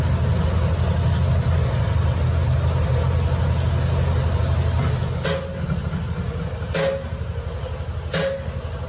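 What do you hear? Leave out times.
Metal lathe turning a large steel disc as the tool cuts, with a loud, steady low hum from the drive.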